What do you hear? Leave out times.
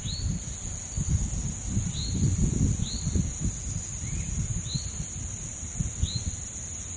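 Steady high-pitched insect chorus of crickets or katydids.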